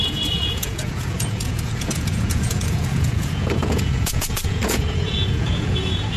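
Hand grater scraping a chocolate block in quick light strokes, then a cluster of loud sharp knocks about three and a half to five seconds in. Steady street-traffic rumble underneath.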